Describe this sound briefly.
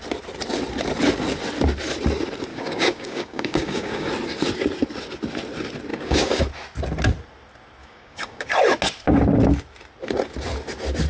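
Blue painter's tape pulled off the roll in strips and torn off, over and over, with the cardboard it is wrapped around rustling and knocking as it is handled.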